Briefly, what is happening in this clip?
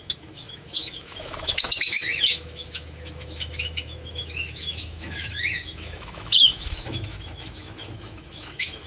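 Pet love birds, small parrots, chirping in irregular short bursts of sharp, high calls.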